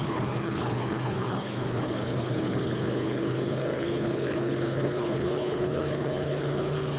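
302 V8 with headers and stacks, in a Mustang-bodied mud truck on tractor tires, running hard as it churns through mud. The engine note holds steady with its pitch creeping slowly upward.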